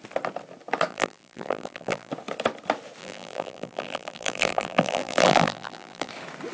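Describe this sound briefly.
Toy packaging being opened by hand: clear plastic blister and card crinkling and tearing in irregular crackles.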